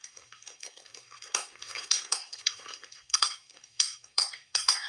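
Metal spoon clinking and scraping against a small china bowl as dried split fava beans are scooped out and tipped into a metal pot. The clinks are irregular: sparse at first, then louder and more frequent from about one and a half seconds in.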